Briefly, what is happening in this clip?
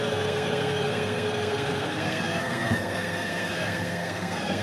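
iRobot Roomba i7+ robot vacuum running: its vacuum motor and brushes give a steady whir as it drives across the carpet and onto a rug.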